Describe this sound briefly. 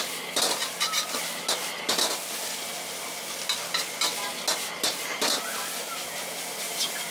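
A long steel ladle clanking and scraping against a wok during stir-frying, in clusters of sharp strikes, over a steady sizzle of food frying in the hot wok.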